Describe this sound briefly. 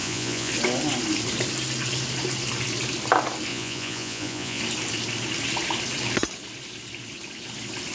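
Water running steadily, as from a tap.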